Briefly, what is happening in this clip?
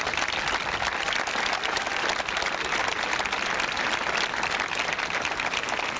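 Audience applauding.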